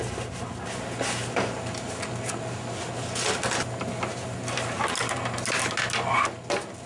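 Handling noises at a table: short knocks and clatter from a wooden chair being moved and papers being picked up and rustled, thickest about four and a half to six and a half seconds in, over a steady low hum.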